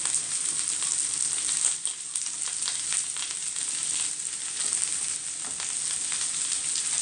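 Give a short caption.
Crushed boiled potatoes and sliced red onion frying in hot oil in a nonstick frying pan: a steady, dense sizzle with fine crackling.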